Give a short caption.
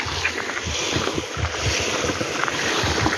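Sun-dried shelled corn kernels being pushed across a concrete drying floor with wooden pushers: a steady rushing, rattling hiss of grain sliding and scraping over the concrete.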